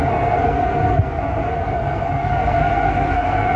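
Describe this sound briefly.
Dubai Metro train running through a tunnel, heard from inside the car.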